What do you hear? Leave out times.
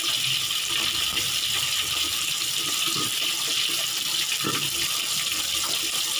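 Chopped garlic, spring onion and bird's-eye chillies sizzling steadily in melted margarine in a wok.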